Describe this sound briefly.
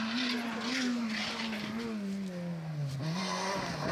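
Rally car engines running hard at high revs.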